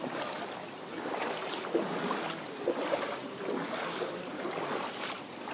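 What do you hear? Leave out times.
Muddy floodwater running and sloshing through a flooded street after a cloudburst, with frequent irregular splashes.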